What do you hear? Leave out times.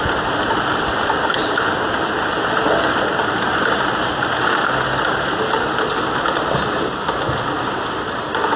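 Steady rain that has eased off a little, with scattered sharp ticks of single drops striking close to the microphone.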